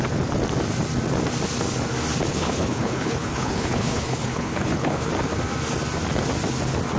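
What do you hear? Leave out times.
Speedboat running fast across open sea: a steady engine sound under the rush of water and spray from the hull, with wind buffeting the microphone.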